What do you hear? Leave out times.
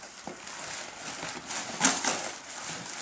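Gift wrap and tissue paper crinkling and rustling as a cardboard gift box is pried open, with a few sharp crackles and rips.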